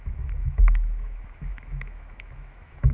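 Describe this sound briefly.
Handling noise from fishing tackle at close range, a landing net and pole sections being moved about on the seatbox.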